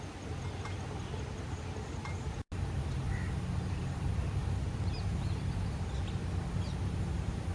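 Outdoor ambience with a steady low rumble and a few faint, short bird chirps scattered through, mostly in the second half. The sound breaks off for an instant a little under two and a half seconds in.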